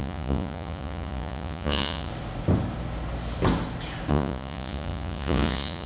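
A series of about seven dull knocks and thumps at irregular intervals, over a low steady hum.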